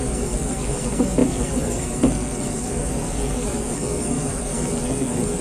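Apricot jam boiling in a pot, a steady bubbling hiss with a few soft pops about one to two seconds in.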